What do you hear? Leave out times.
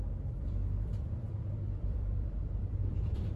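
Volvo B9TL double-decker bus under way, its 9.4-litre Volvo D9B six-cylinder diesel and ZF EcoLife automatic gearbox giving a steady low rumble. A faint whine rises a few times as the bus gathers speed, with occasional short rattles.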